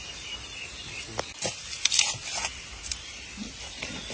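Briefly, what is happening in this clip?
Soft, scattered rustles and a few sharp clicks from hands pulling the skin off a water snake, over a steady outdoor background hiss.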